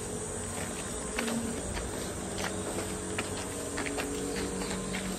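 Steady buzz of insects with a low steady hum beneath it and a few light scattered clicks.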